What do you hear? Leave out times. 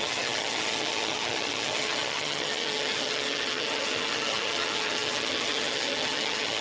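A homemade scarf-cutting machine runs continuously as its sanding disc cuts a fine scarf on thin aircraft plywood. Vacuum cleaners run with it, one holding the sheet down by suction and one extracting the dust, and the machine has a steady whine. A low hum from the power drill on the machine comes and goes.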